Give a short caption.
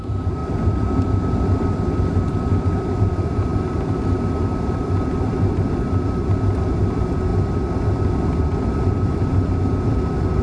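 Steady vehicle engine and road noise from a moving vehicle on a highway.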